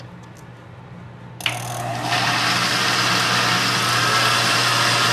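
Countertop electric blender switched on with a click about a second in, its motor spinning up within about half a second and then running steadily at speed, whipping cream and sweetened condensed milk in the glass jar. Before it starts, a few faint clicks as the jar is handled on the base.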